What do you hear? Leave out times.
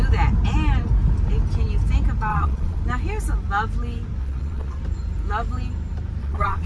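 Cabin noise of a Hyundai vehicle on the move: a steady low rumble of engine and tyres.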